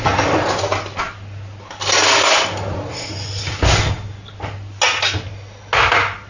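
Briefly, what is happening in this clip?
Kitchen handling sounds: rustling, clinks and sharp clicks as a pan is moved on the hob and containers are set down on the counter.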